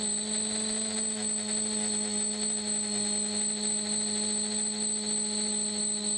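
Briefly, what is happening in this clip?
DJI F450 quadcopter's motors and propellers humming, heard from the onboard camera.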